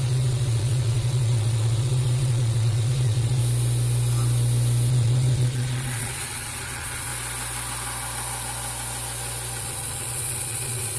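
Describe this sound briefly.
Wilmont LB1000 2x72 belt grinder running with a steady motor hum while a steel knife blade is ground against the abrasive belt, throwing sparks.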